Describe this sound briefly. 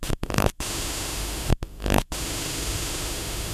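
Blank stretch of analogue videotape playing back.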